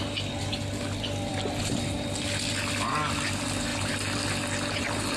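A duck quacks once, about two and a half seconds in, over a steady low background hum.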